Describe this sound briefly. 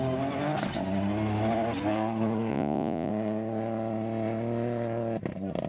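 Ford Fiesta rally car's engine running hard as it passes through a gravel bend and pulls away.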